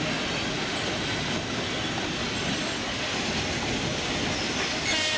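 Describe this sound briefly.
Passenger train running steadily along the track, heard from inside an open-sided carriage.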